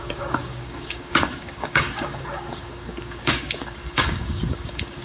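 Basketball bouncing on pavement: four sharp thumps, two about half a second apart, then two more a second and a half later, also close together.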